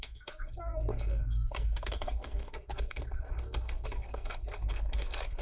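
PH1 Phillips screwdriver backing small screws out of an HP laptop's bottom case: a run of light clicks and ticks as the tip works the screws and taps the case.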